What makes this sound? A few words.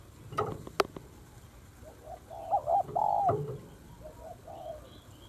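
dove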